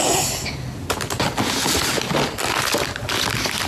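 Snack wrappers and gift packaging crinkling and rustling in irregular bursts as items are pulled out of a gift box.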